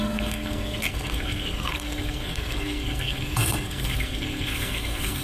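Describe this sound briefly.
An egg tapped against the rim of a stainless steel mixing bowl to crack it.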